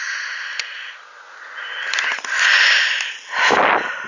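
Close rustling and handling noise, with foliage brushing near the microphone, over a steady hiss of open-country background. It swells about three seconds in and ends in a short, loud scuff just under a second before the end.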